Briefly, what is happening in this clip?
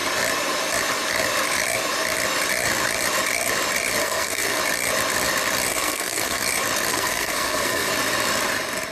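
Electric hand mixer running at a steady speed, its wire beaters whisking egg whites to a coarse foam in a glass bowl, a steady whir with a fast rattle.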